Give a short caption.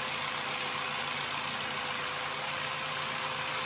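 Angle grinder driving a sanding-belt attachment.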